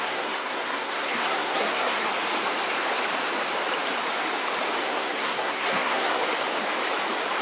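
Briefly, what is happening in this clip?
Shallow forest stream rushing steadily over rocks, with a few short splashes and knocks as people wade through the water and strike at it with sticks.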